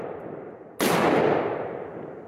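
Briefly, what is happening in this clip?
Custom-built AR-15 rifle fired semi-automatically, fourteen single shots.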